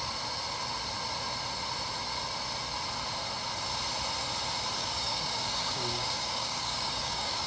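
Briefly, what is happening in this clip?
Steady hiss of hot gas blowing from the Finetech Fineplacer Core rework station's heating head while a BGA chip reflows.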